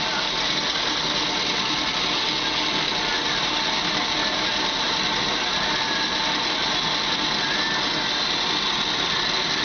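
Drill press converted to a milling machine, its mill cutter running and cutting a T-slot in a metal table under a slow hand feed: a steady machine whine with a high ringing tone.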